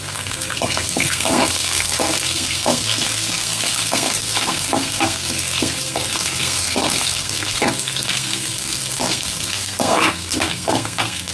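Tempering of chana dal, green chillies and curry leaves sizzling steadily in hot oil in a pan, stirred with a steel spoon that scrapes and knocks against the pan many times.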